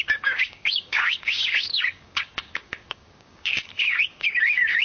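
A budgerigar chattering close up: bursts of rapid warbles, chirps and clicks, with mimicked speech-like phrases, and a short lull of scattered clicks about two and a half seconds in.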